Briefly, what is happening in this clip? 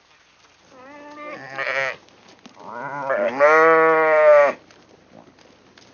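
Goats bleating: about six drawn-out calls with short gaps between them, the first one quavering.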